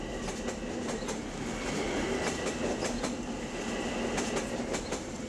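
A train running past on the rails, with steady running noise and irregular clacks from the wheels.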